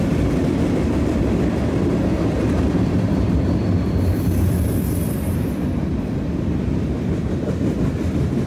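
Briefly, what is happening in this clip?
Freight cars of a passing CN freight train rolling by at close range: a steady rumble and clatter of steel wheels on the rails.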